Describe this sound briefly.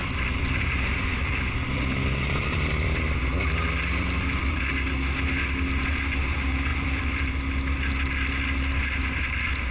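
Suzuki Hayabusa motorcycle being ridden at city speed, heard from a camera mounted on the bike.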